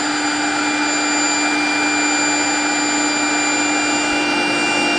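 Black+Decker portable electric inflator running at a steady pitch, pumping air through its hose into an air mattress as the mattress fills.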